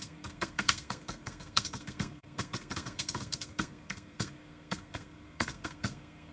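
Typing on a computer keyboard: a quick, irregular run of key clicks that stops about six seconds in.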